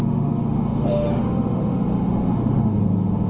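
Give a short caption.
A 2006 Chevy 2500HD's LBZ Duramax 6.6-litre V8 turbodiesel running steadily under way, a low drone heard inside the cab.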